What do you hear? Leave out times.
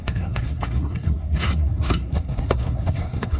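Golden snub-nosed monkey chewing a crisp pear up close.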